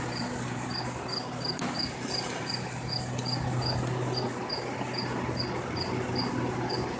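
A cricket chirping steadily and faintly, about three short high-pitched chirps a second. A single sharp click sounds a little over one and a half seconds in.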